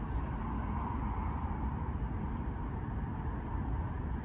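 E2 Series 1000 Shinkansen running, heard inside a passenger car: a steady low rumble and rolling noise from the wheels and track.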